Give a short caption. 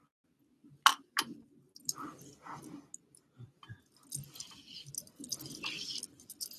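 Handling noise from a flat iron being worked through hair.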